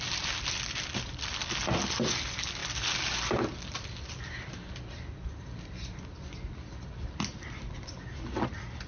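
Clear plastic wrapping crinkling as a diaper-bag strap is pulled out, with two sharp clinks of its metal clip hardware about one and a half and three and a half seconds in. Fainter clicks follow as the strap's clip is fastened onto the bag.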